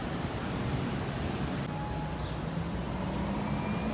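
City street traffic: a steady low rumble of vehicles, with one engine's low hum rising slightly in pitch over the last couple of seconds.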